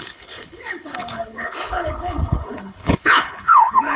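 A pug puppy barks once, short and sharp, about three seconds in.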